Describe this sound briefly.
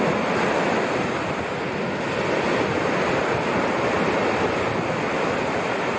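Small waves breaking and washing up a sandy beach in a steady rush of surf that swells and eases, with wind on the microphone.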